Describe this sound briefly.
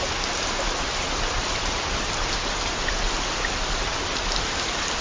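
Steady rain noise, a dense even patter.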